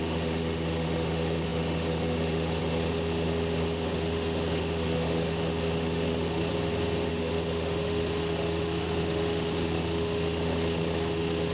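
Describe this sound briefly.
Cessna 172's piston engine and propeller running at a steady power setting in flight, heard inside the cabin as a constant drone with a steady hum over a rushing noise.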